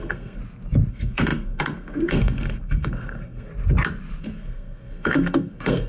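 Steel open-end wrench clicking and clinking against the collet nut of a DeWalt DWP611 router as it is fitted, turned and refitted to loosen the collet, with a couple of duller knocks. The irregular clicks come as the nut catches and has to be turned a second time before it comes loose.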